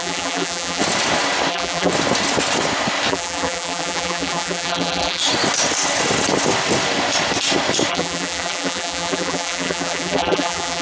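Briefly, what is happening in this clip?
Scattered light metallic clicks and knocks as steel bracket pieces, bolts and spacer rods are handled and fitted together by hand on a tile floor, over a steady background noise.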